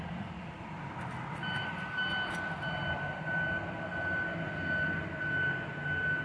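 An engine running steadily in the distance, with a high steady whine coming in about one and a half seconds in and a fainter higher tone pulsing on and off above it.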